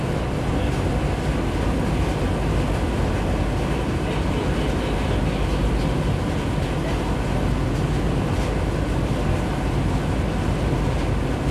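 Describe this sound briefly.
Riverboat's diesel engine running under way with a steady low drone, mixed with wind and water noise.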